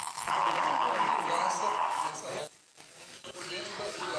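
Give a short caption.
Indistinct voices of several people talking.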